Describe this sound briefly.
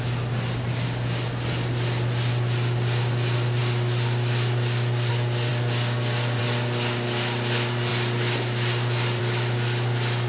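Drum coffee roaster running: a loud, steady low hum from its motor and fan with a rapid, regular scraping swish as the drum turns.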